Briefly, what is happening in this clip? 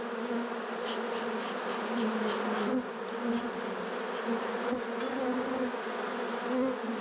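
Africanized honey bee colony buzzing steadily over the open hive, a dense hum with the buzz of single bees flying close by wavering up and down in pitch.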